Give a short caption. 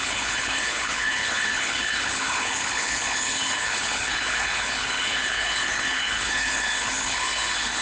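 Dual action polisher running steadily, its foam pad working a mild abrasive polish (Bar Keepers Friend) over a stainless steel body panel.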